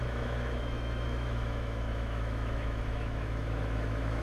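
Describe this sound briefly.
BMW motorcycle engine running steadily while riding along, its low hum even throughout.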